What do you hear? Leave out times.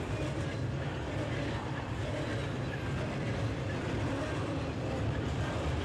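CN double-stack container train's well cars rolling past, a loud steady rumble and clatter of wheels on rail, with heavy bass from the audio being boosted through an equalizer.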